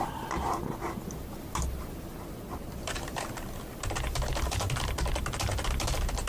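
Typing on a computer keyboard: a few scattered keystrokes, then a fast run of key presses from about halfway through to near the end.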